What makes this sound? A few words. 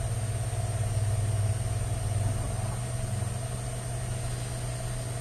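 hum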